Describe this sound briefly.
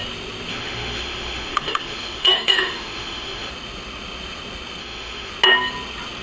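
Metal spoon clinking against a glass bowl of liquid gelatin as it is stirred: about a dozen sharp, irregular clinks, each with a brief glassy ring.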